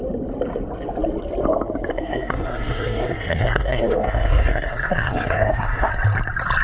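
River water flowing, a steady noise close by.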